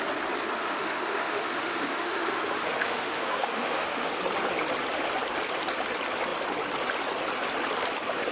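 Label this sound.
stream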